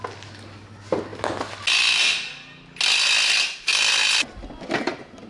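Pneumatic impact wrench rattling in three short bursts, each about half a second, as the axle nut of a scooter's rear wheel is loosened for a puncture repair, with a few light tool clicks before.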